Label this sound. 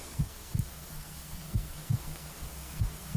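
heartbeat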